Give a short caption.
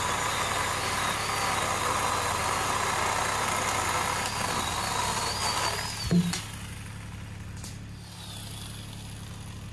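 An engine running steadily, broken by a few brief drops where the picture cuts.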